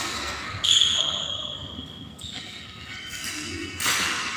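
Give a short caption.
Badminton rackets striking the shuttlecock in rallies.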